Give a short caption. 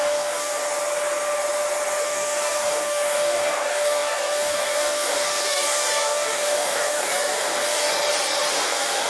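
Hair dryer running continuously: a steady rush of air with a constant whine.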